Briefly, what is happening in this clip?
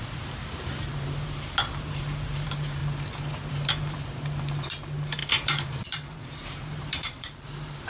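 Scattered light clicks and clinks of tools and parts being handled, several in quick succession in the later half.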